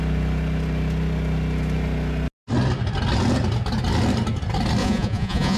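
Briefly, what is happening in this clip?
A side-by-side's engine runs at a steady pitch.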